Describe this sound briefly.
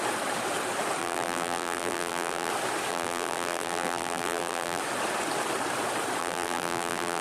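Shallow, rocky mountain stream flowing over stones and pebbles: a steady, even rush of water.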